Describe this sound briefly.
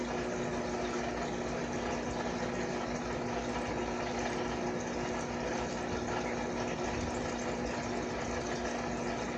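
Steady hum of a small water pump running, with a watery bubbling noise over it.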